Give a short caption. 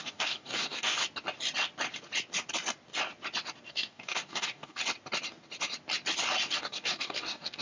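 A drawing tool scratching across paper in quick, continuous strokes as an elephant is sketched.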